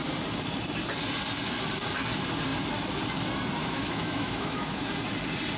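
Thin slices of fatty meat sizzling on a yakiniku table-grill mesh grate over flames, a steady hiss with a couple of faint ticks around the middle.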